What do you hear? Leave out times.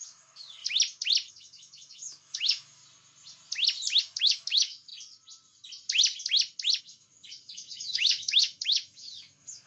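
Bar-winged prinia (ciblek) calling.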